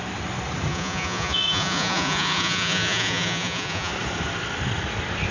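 Street traffic ambience: a vehicle passes on the road, its engine hum and tyre noise swelling and fading about two seconds in. There is a short, high horn-like beep just before it.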